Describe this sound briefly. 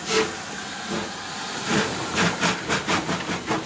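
Merchant Navy class steam locomotive 35018 'British India Line' sounding a short whistle.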